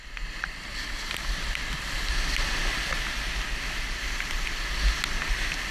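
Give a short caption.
Whitewater rapids of the Madison River at high spring flow, heard from inside a kayak: a steady roar of rushing water with frequent sharp splashes of waves against the boat and the microphone.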